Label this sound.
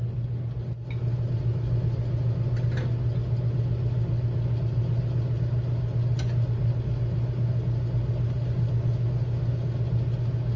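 kitchen appliance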